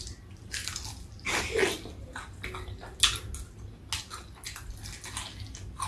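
A person biting into and chewing a crispy fried chicken wing: faint, irregular crunches.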